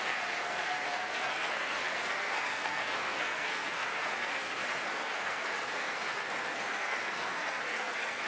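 A theatre audience applauding steadily for the performers and composer on stage.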